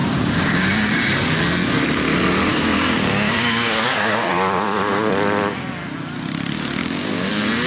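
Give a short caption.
Twin-shock motocross bikes racing through a corner, their engines revving up and dropping back again and again as riders pass one after another, with more bikes heard around the track.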